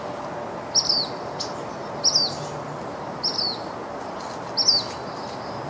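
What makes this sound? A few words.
bird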